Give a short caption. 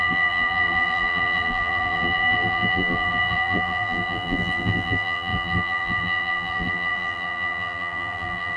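Dutch level-crossing warning bells ringing steadily.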